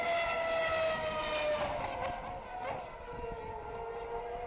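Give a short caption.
2009 Formula One cars' 2.4-litre V8 engines at high revs, a high-pitched wail.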